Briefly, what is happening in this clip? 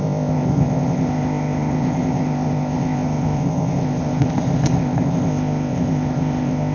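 Electric city bus standing at a stop, its on-board machinery giving a steady hum of several held tones.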